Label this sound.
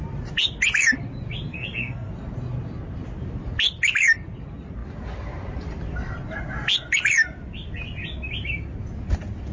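bulbul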